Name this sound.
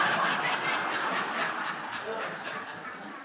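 audience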